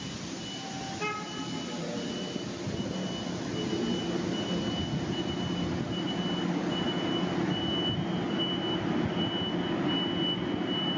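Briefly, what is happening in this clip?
Electric trolleybus (Neoplan trackless trolley) running in an underground busway: a steady hum.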